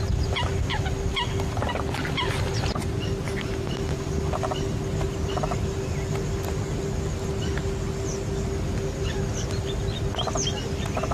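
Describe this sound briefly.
Little ringed plovers calling.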